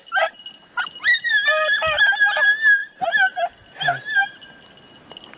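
Rabbit-hunting dogs giving tongue on a cottontail's trail: a run of high-pitched, squealing yips, thickest from about a second and a half to four seconds in.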